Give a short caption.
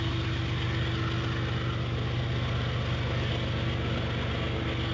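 GE ES44AC diesel-electric locomotive engines (GEVO V12) running with a steady low drone over the rumble of a loaded coal train.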